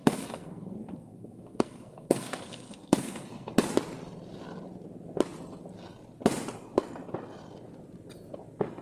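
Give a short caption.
Aerial fireworks bursting overhead.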